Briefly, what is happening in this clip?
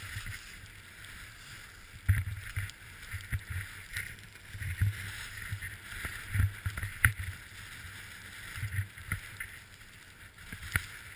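Skis hissing through soft snow, heard through a helmet-mounted camera.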